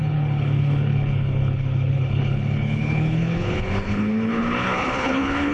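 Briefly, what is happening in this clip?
Honda CBR1000RR's inline-four engine at speed, the revs climbing under acceleration and sinking on the brakes several times, with sudden drops in pitch at gear changes, over a rush of wind.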